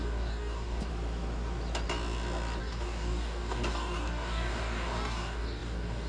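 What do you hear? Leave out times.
Outdoor air-conditioning condensing unit running with a steady electrical hum.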